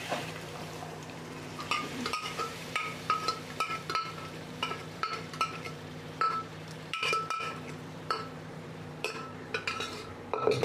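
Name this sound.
stirring spoon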